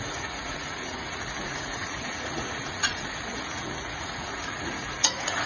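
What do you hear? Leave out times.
Taro root and chicken pieces frying in onion-masala gravy in a stainless steel pot: a steady sizzle.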